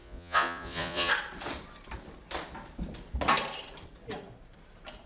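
Steel swords clashing: a string of sharp metallic clashes, each ringing briefly, with four loud ones in the first three and a half seconds among fainter ones.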